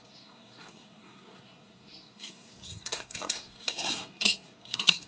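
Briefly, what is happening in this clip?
Light metallic clicks and clatter from a safety-harness lanyard and its metal hook being handled and stretched out to measure.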